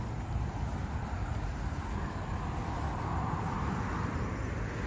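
Steady outdoor background noise with a low, fluttering rumble, swelling a little a few seconds in.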